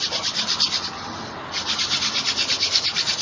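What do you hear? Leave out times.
Wooden hand-drill spindle twirled between the palms, grinding into a wooden fireboard with a steady, fast scratchy rubbing.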